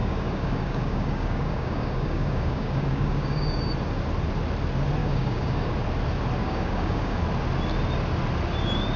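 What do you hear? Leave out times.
Steady drone of an idling diesel fire engine, a constant low rumble under a broad noise.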